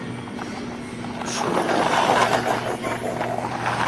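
Toy truck's wheels rolling over a tiled floor, a rough rattling rumble that builds about one and a half seconds in, over a steady low hum.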